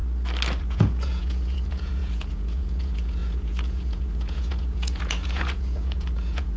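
Plastic sheeting rustling and crinkling under gloved hands while wood strips are glued up on a plastic-covered bench, with a sharp knock about half a second in and a smaller click later, over a steady low hum.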